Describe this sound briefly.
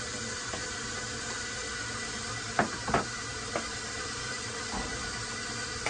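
A steady hiss, with a few light clinks and knocks of kitchenware: a glass measuring cup and a small metal saucepan being handled.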